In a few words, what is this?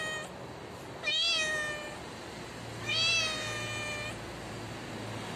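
cat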